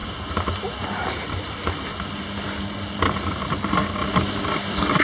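A steady, faintly pulsing high trill of insects in the background. About four and a half seconds in comes a quick run of four sharp knocks, then one more near the end.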